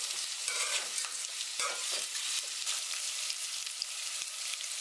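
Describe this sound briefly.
Sliced onions and green chillies sizzling in hot oil in an aluminium pot, stirred with a metal slotted spatula that scrapes and clinks against the pot.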